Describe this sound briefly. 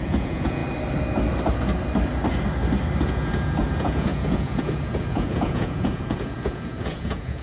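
Modern Greater Anglia multiple-unit passenger train running past: its wheels click over the rail joints in a quick uneven rhythm over a steady low engine hum.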